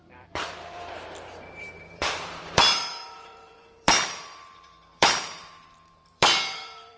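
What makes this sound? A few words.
revolver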